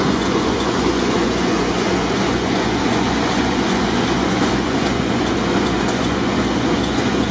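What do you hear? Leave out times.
Flood-control pumps running steadily with a low, even throb, while water gushes out of a large discharge hose into the lake.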